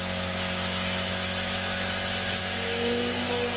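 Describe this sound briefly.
Historic sports racing car's engine running at a steady, fairly constant engine speed, heard from the open cockpit over a steady rush of wind and road noise.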